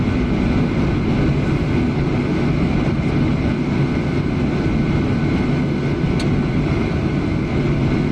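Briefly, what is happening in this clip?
Jet airliner engine noise heard inside the cabin: a steady low drone with a constant hum.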